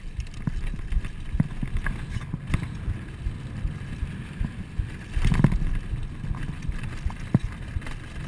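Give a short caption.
Trek Fuel EX full-suspension mountain bike rolling fast down a dirt trail, heard from a handlebar-mounted camera: a steady low rumble of wind on the microphone and tyres on dirt, with the bike and mount rattling and knocking over bumps, a few knocks sharper than the rest.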